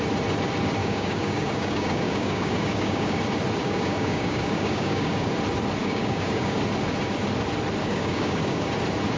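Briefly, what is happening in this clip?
John Deere S770i combine harvester running steadily as it harvests rice: the six-cylinder twin-turbo diesel and threshing machinery give a continuous drone with steady tones.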